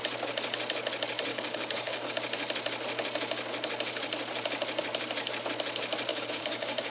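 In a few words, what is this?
machine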